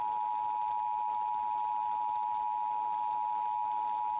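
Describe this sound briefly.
Emergency Alert System attention signal.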